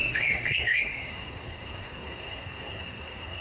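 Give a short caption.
Male red-billed leiothrix (Pekin robin) singing.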